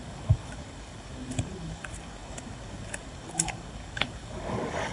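Very sticky slime worked between the fingers: faint, scattered small clicks and pops, about a handful at irregular intervals, as the slime sticks to and pulls off the skin.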